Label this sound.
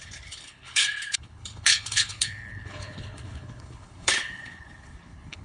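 metal panel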